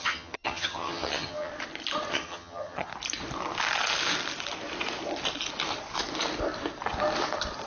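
Close-miked eating: biting into and chewing toasted bread, with crunching and wet mouth clicks, the crunching most intense around the middle.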